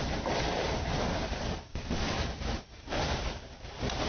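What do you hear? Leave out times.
Wolf-dog hybrid playing rough with a plastic kiddie pool, the plastic scraping and crackling in irregular stretches broken by many sharp knocks and clicks.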